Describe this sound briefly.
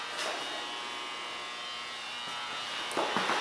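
A steady electric buzz with several fixed tones, as from a small motor or fan.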